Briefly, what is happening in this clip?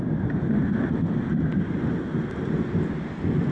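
Rain falling in a windy thunderstorm, under a loud, uneven low rumble that slowly eases.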